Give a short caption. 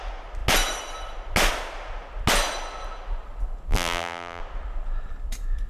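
Glock pistol in .40 firing.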